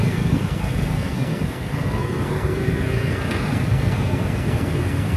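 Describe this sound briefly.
Steady low rumble of road traffic passing a street stall.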